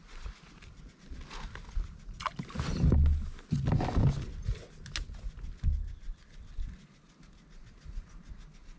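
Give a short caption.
Scattered knocks and clicks of fishing gear being handled in a small boat as a spinning reel is worked.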